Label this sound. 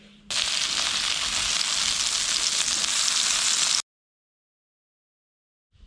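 frying sausages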